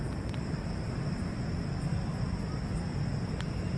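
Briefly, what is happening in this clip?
Crickets chirping in a steady, continuous high trill, over a low rumble.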